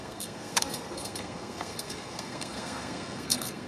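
A few light clicks and clinks over a steady background noise: one about a second in and a small cluster near the end.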